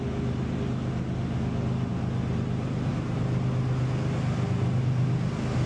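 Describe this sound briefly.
BNSF diesel locomotives working hard as they haul an eastbound stack train up a mountain grade. Their steady engine drone grows gradually louder as they approach.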